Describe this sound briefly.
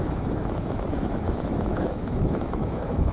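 Wind buffeting an action camera's microphone during a mountain bike ride, over a steady low rumble from the bike on the trail, with a few knocks from bumps.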